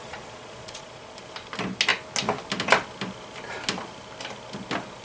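Light, irregular metal clicks and taps, starting about one and a half seconds in, as the parts of a 1979 Bally Star Trek pinball machine's flipper assembly are worked loose by hand.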